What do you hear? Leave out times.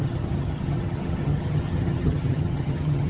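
Steady low outdoor rumble of wind on a phone's microphone.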